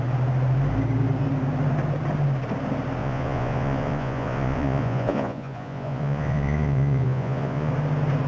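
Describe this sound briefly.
Off-road Jeep engines running at low crawling speed as they drive through a rocky creek, over the sound of rushing and splashing water.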